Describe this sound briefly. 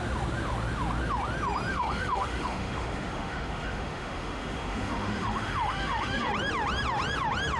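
An emergency-vehicle siren in a fast rising-and-falling yelp, heard in two spells.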